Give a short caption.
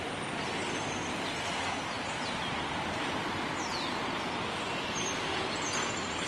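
Street ambience: a steady hiss of traffic.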